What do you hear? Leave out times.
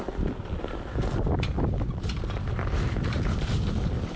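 Wind buffeting the microphone over the rumble of tyres rolling across pavement and packed snow, with a few knocks and jolts.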